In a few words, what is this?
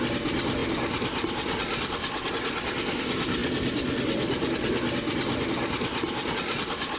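diesel locomotive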